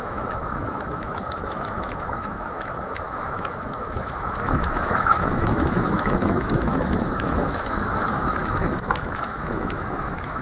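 Rough sea surf washing and breaking against a rocky shore, with wind buffeting the microphone; the wave wash swells louder about four and a half seconds in and stays up for a few seconds.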